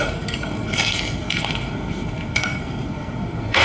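Tableware on a glass-topped breakfast table: a few faint clicks, then one sharp clink near the end.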